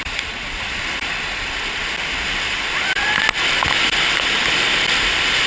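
Rushing white water churning around a round river-rapids raft, a steady noise that grows a little stronger, with one sharp knock about three and a half seconds in and a few lighter clicks after it.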